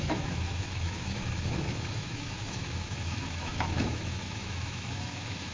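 A steady low hum, with the faint dry sizzle of a stuffed paratha cooking on a hot iron tawa before any ghee is added, and a couple of soft taps.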